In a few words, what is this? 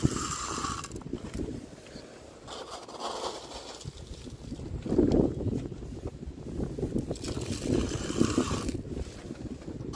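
wind and gravel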